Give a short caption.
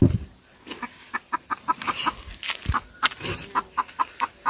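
Chickens clucking.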